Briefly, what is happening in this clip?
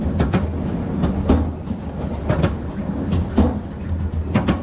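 Miniature railway train running along its track, heard from on board: a steady low rumble of the carriages.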